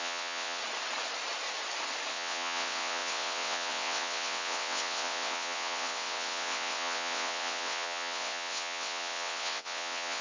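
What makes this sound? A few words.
rain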